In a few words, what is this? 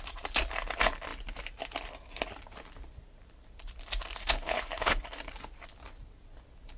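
card pack wrapper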